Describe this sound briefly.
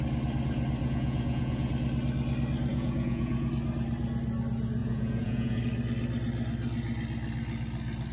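2012 Chevrolet Silverado's V8 idling steadily just after its first startup on new long-tube headers and a catless off-road Y-pipe.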